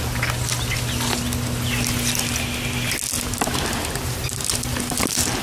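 A cast net and freshly caught fish handled on dry ground: scattered rustles and taps from the net mesh, its sinkers and the fish, coming more often in the second half, over a faint steady low hum.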